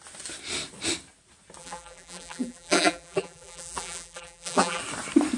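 Paper bag rustling and scraping in irregular bursts as a cat moves and rolls about with its head stuck inside it.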